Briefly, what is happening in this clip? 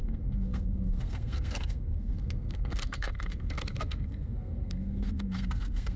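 A car driving along a road: a steady low engine and road rumble with scattered clicks and rattles.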